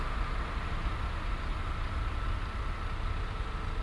zugeinfahrt, mittags
- soundmap nrw
project: social ambiences/ listen to the people - in & outdoor nearfield recordings
bahnlinie, nahe güterbahnhof